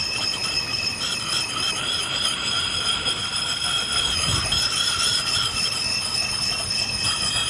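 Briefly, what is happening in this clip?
Sharpening puck worked in small circles on the steel bit of an axe, stone scraping steel with a steady high-pitched squeal as metal comes off the edge.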